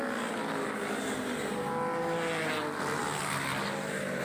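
Motorcycle and other vehicle engines passing at speed on the road, several engine notes overlapping and sliding up and down in pitch as they go by.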